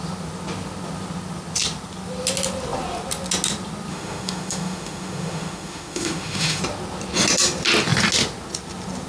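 Plastic set square and pen handled on a wooden board over a small piece of metal sheet: scattered light clicks and short scrapes, with a louder run of scratching strokes about seven and a half seconds in.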